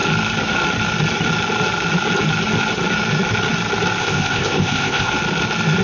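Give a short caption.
M3D Micro 3D printer printing: its stepper motors hum and whine in short stretches of shifting pitch as the print head moves, over a steady high tone.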